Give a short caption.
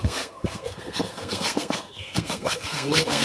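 Hands rubbing and scuffing against a black leather-look seat cover as it is pressed and pulled over the seat padding, in short irregular rustles, with faint voices in the background.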